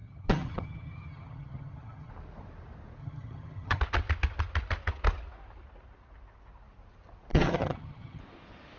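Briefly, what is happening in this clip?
Aerial fireworks shells bursting. A few scattered bangs come first.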